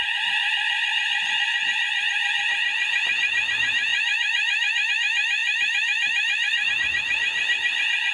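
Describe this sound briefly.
Fire alarm sounders of a Hochiki ESP addressable fire alarm system going off together, set off by a manual call point test. The loud, fast-sweeping alarm tone starts abruptly and holds steady, with faint knocks of handling and footsteps underneath.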